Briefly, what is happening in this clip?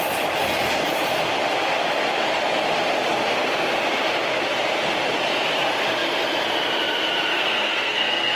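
Toronto Rocket subway train running through an underground station, a loud rumble and rush with a high steady whine.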